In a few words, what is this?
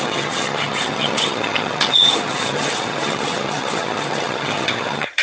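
paint roller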